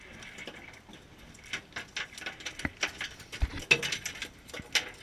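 A freshly landed chub mackerel thrashing, its body slapping in rapid, irregular patters, with a heavier thump about three and a half seconds in.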